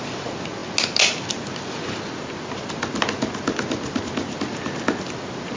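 An erasable gel pen scribbling on planner paper: a run of light, quick scratches about halfway through. A few sharp clicks come before it, the loudest about a second in.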